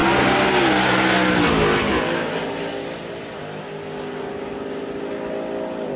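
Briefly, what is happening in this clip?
Two pickup trucks drag racing: the OBS Chevrolet shop truck with its ZZ632 big-block V8 and a Ford F-150, both revving at full throttle through the gears.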